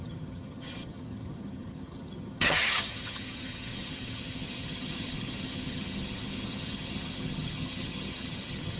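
Homemade pneumatic arrow gun firing at about 480 psi: a sharp blast about two and a half seconds in, then a long steady hiss of air that fades near the end. The hiss is the rest of the SodaStream bottle's air escaping out the barrel, because the quick exhaust valve's diaphragm cocked after firing and failed to reseal.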